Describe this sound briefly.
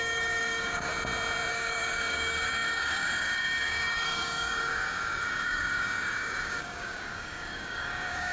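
Nine Eagles Solo Pro 270a RC helicopter in flight: its electric motor and rotor give a steady whine of several tones that drifts slightly in pitch.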